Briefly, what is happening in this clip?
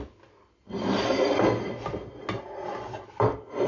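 A metal baking tray slid across a wooden tabletop and a ceramic dinner plate set down and shifted into place: scraping and rubbing with several sharp knocks.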